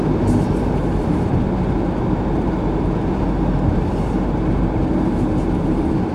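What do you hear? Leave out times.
Steady engine and tyre noise of a car driving along a town road, heard from inside the car, an even low rumble.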